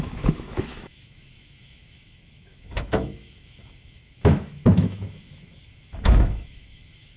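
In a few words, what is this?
door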